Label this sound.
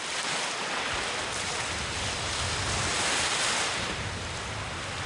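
waves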